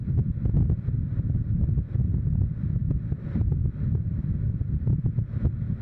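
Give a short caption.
Heavy wind buffeting on the microphone of a camera on a moving motorcycle: a loud, unsteady low rumble that never lets up.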